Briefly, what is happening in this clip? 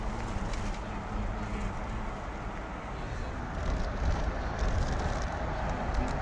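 Steady road noise inside a car's cabin at highway speed: a low rumble of tyres and engine.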